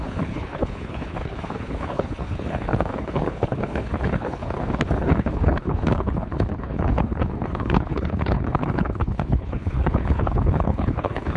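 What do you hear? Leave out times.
Wind rushing and buffeting the microphone at the side window of a moving car, over a steady road rumble.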